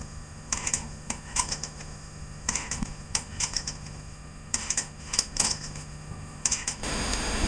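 Homemade Hipp-toggle pendulum clock movement running. The toggle on the swinging pendulum ticks against the dog of a microswitch, giving clusters of light clicks roughly once a second over a steady low hum. The sound cuts off near the end.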